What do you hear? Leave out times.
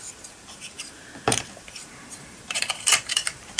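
Small red model-kit parts handled and pressed together by hand: scattered light clicks and taps.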